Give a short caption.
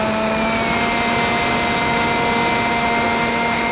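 Motor and propeller of a radio-controlled FPV model plane droning steadily, heard from its onboard camera with wind rush.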